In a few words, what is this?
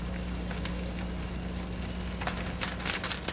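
wood breaking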